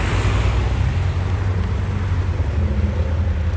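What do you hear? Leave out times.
Sports car engines driving past at low speed, a steady exhaust rumble.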